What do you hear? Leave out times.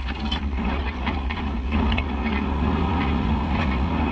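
Side-by-side UTV engine running under way, its pitch rising and falling with the throttle, with scattered knocks from the rough trail.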